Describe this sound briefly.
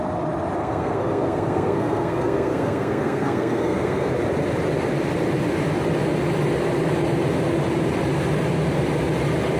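A freight train hauled by 2ES5K 'Ermak' electric locomotives passing.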